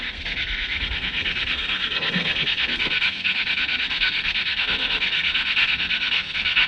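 Spirit box sweeping through radio frequencies: a steady hiss of static, chopped into rapid fragments by the scan.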